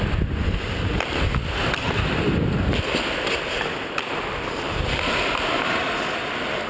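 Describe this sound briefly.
Hockey skate blades scraping and carving on rink ice, with wind rushing over a body-worn action camera as the player skates, and a few sharp clacks of stick on puck.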